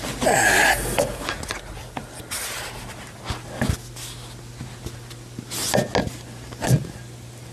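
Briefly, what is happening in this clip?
Handling noises: about ten scattered sharp clicks and knocks.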